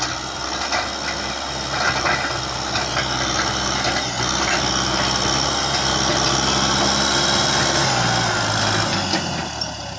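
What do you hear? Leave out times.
Kubota M6040 tractor's four-cylinder diesel engine running steadily under way.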